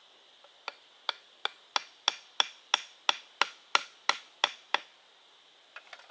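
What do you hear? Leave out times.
Chopping with a blade.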